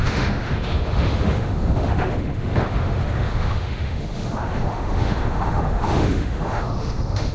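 Wind rushing over an action camera's microphone while snowboarding downhill at speed, a steady deep rumble. The snowboard's edges scrape and hiss over packed, groomed snow in repeated surges as the rider turns, about every second or two.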